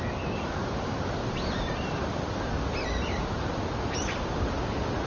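A bird calling five times, short high chirps about a second and a half apart, over a steady rushing noise.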